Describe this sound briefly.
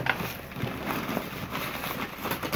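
Rustling and crinkling of packing paper and cardboard as items are unwrapped and lifted out of a box.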